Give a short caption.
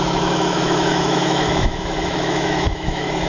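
Radio-controlled 1:6 scale T-34 model tank running with a steady, engine-like hum.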